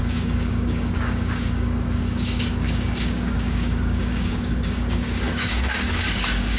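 Steady low mechanical hum, with faint rustling clicks about two seconds in and again near the end.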